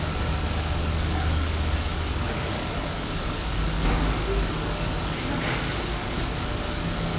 Ascolto il tuo cuore, città. I listen to your heart, city. Several chapters **SCROLL DOWN FOR ALL RECORDINGS** - Round noon with plane, howling dog and bells in the time of COVID19 Soundscape
"Round noon with plane, howling dog and bells in the time of COVID19" Soundscape
Chapter CXXVIII of Ascolto il tuo cuore, città. I listen to your heart, city
Thursday, August 27th, 2020. Fixed position on an internal terrace at San Salvario district Turin five months and seventeen days after the first soundwalk (March 10th) during the night of closure by the law of all the public places due to the epidemic of COVID19.
Start at 11:49 a.m. end at 00:11 p.m. duration of recording 30'00''